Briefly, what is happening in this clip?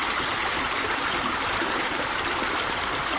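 Steady rushing of running water, like a stream, with no distinct splashes.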